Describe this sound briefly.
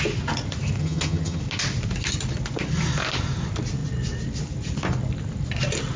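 Yu-Gi-Oh trading cards being handled and laid down on rubber playmats.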